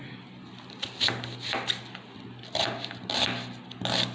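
Kitchen knife slicing a shallot on a plastic cutting board: a string of sharp taps as the blade goes through and strikes the board. The taps start about a second in, several of them in quick pairs, over a steady low hum.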